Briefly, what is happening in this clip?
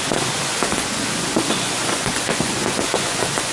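Siamese cat suckling and kneading a fleece blanket ('smurgling').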